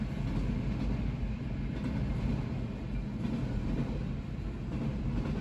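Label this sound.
freight train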